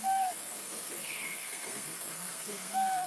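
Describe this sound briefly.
Baby macaque giving three short, clear coo calls of even pitch.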